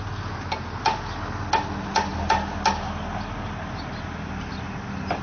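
Hammering: a quick run of sharp strikes with a ringing note, about three a second, then a pause and two more strikes near the end, over a steady low machine hum.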